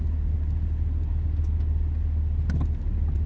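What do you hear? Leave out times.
Steady low rumble of parked trucks' diesel engines idling, with a few faint scattered clicks.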